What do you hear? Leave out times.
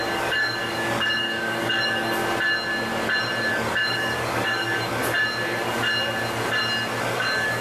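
Nippon Sharyo diesel multiple unit pulling into the platform and slowing to a stop, its diesel engine running steadily under a regular ticking.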